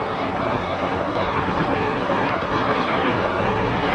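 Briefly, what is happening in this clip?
Caterpillar 627B twin-engine scraper's diesel engines running as it drives slowly over the dirt.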